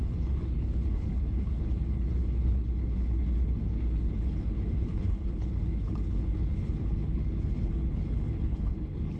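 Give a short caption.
Cabin noise of a jet airliner on its landing rollout along a wet runway, spoilers raised: a loud, steady low rumble of engines, wheels and airflow as the plane slows.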